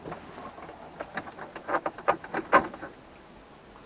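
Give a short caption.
Hands working on a car's dashboard: irregular clicks, knocks and rustles of plastic trim and tools, in three spells separated by quieter stretches.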